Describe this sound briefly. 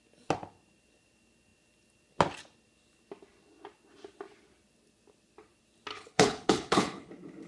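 Knocks of hard plastic on a plastic high-chair tray as a toddler handles a plastic plate and bangs at the tray.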